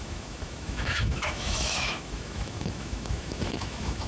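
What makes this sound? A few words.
clay handling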